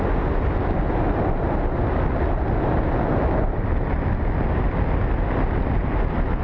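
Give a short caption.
Steady wind noise rushing and buffeting over a handheld camera's microphone from the airflow of a tandem paraglider in flight.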